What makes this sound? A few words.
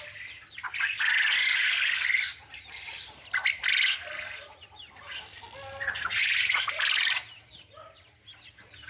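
quail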